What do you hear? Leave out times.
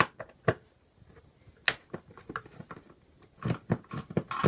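Irregular clicks, taps and light knocks of a screwdriver and hands working on the bottom of a Roland PR-100 sequencer, taking out the case screws and setting them down on a wooden workbench.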